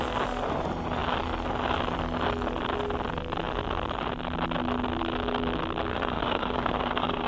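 Small gasoline engine of an RC model airplane, the 50cc Wilga tow plane, idling steadily, its note shifting near the end, with some wind on the microphone.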